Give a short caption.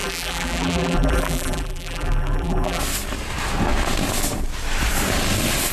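Hands squeezing and crushing clumps of packed baking soda, a continuous dry crunching and crackling of the powder.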